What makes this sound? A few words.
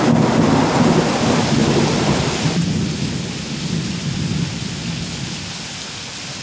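thunderstorm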